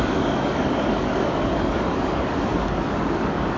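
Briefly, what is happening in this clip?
Steady low rumble of a subway train running in the station below, slowly fading.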